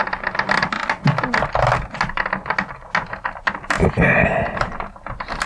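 Irregular small plastic clicks, taps and scraping as a 3.75-inch action figure is squeezed and pushed into the cockpit of a plastic X-Wing toy.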